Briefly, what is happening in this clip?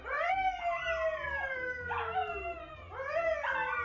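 A man and a pet dog howling together.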